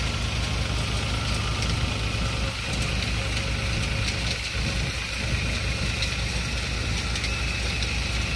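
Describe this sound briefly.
Threshing machine running steadily while moong plants are fed into it: a dense, even machine noise over the fast low beat of the engine driving it.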